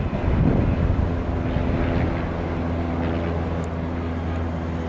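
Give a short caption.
Airbus A321 jet landing.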